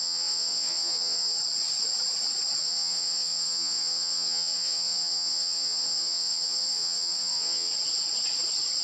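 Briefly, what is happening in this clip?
Insects droning steadily in the forest: a continuous high-pitched buzz with a thin, steady, higher tone above it.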